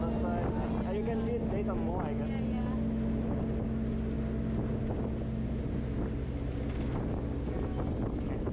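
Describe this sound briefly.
A vehicle engine hums steadily with wind rushing in, heard from inside an open-windowed vehicle driving along a road.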